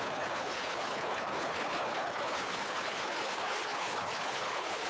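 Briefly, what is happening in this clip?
Wind rushing over a bonnet-mounted camera on a Nissan 350Z Nismo at speed, a steady rush of air mixed with the car's running noise.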